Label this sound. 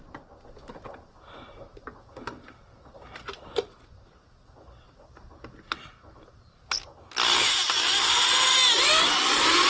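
power drill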